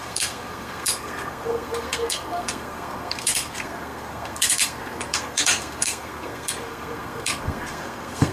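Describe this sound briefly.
Ratcheting click-type torque wrench being cranked on rocker-arm bolts of a GM 3800 V6 cylinder head: sharp metallic ratchet clicks, irregular, some single and some in quick clusters of two or three.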